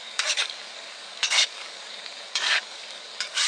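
A metal spatula stirring and scraping tteokbokki (rice cakes and fish cakes in sauce) around a wide black pan, in five strokes about a second apart, over a steady sizzle of the sauce cooking.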